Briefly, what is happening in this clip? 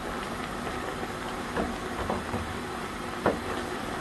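A pot of pork trotters at a steady boil, the liquid bubbling.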